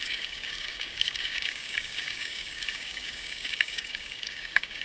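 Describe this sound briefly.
Mountain bike riding over rocky trail, its frame, chain and parts rattling and clicking with each rock and bump, over a steady high-pitched hiss.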